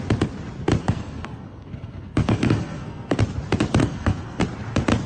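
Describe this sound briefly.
Aerial fireworks going off in rapid clusters of sharp bangs and crackles, separated by short lulls.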